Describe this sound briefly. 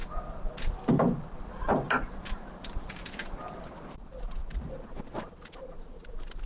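A bird calls now and then from the garden, over scattered small taps and scrapes as filler is worked by hand into the seams of a plywood boat hull.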